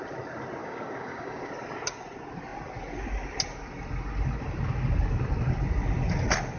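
Steady road and cabin noise of a car being driven. From about two and a half seconds in, a heavy low rumble with a few sharp clicks comes in as the hand-held camera knocks and rubs against the steering wheel.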